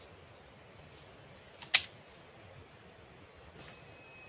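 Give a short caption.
Dead twigs and branches snapping as they are handled in dense brush: a few sharp, separate snaps.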